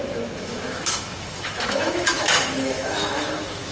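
Metal dissecting forceps and scissors click sharply against the dissecting tray three times, the last two close together. Faint low calls sound in the background.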